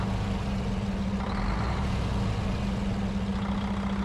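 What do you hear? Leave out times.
2007 Sterling LT9513 quad-axle dump truck's diesel engine idling steadily, heard close to the open engine bay.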